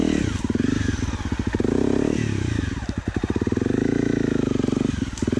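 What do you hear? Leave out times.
Honda CRF250L dirt bike's single-cylinder four-stroke engine running under way, its pitch rising and falling as the throttle is opened and closed.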